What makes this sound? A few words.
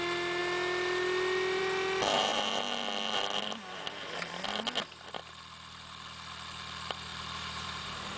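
electric motor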